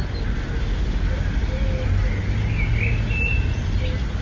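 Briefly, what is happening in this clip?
Outdoor ambience: a steady low rumble with a few scattered faint bird chirps.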